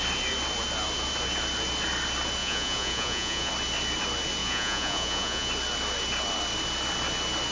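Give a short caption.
Steady hiss and hum of a light aircraft's engine and cabin noise fed through the cockpit intercom in flight, with a thin steady high whine over it. It sounds like a jet engine, which the pilot puts down to one intercom recording volume set too high.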